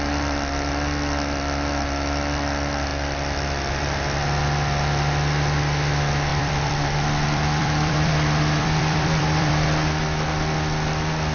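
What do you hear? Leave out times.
Great Planes Slow Poke RC model airplane's engine running steadily in flight, heard from a camera mounted on the plane.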